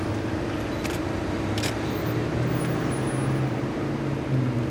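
Steady rumble of street traffic and running vehicles, with two sharp clicks about one and two seconds in, likely press camera shutters.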